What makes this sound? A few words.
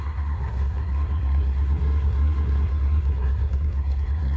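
motorcycle engine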